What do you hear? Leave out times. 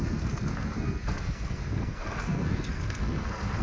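Wind buffeting the camera microphone on a fast downhill mountain bike descent, a steady low roar, with the tyres on dirt and gravel and many small rattles and clicks from the bike over the bumps.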